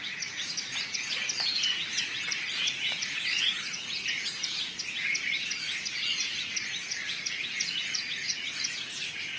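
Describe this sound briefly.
Many small songbirds chirping and singing over one another in a dense, continuous chorus.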